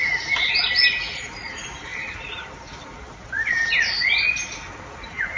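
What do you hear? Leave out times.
Birds chirping, a busy string of short, quick chirps that rise and fall in pitch, over a steady hiss.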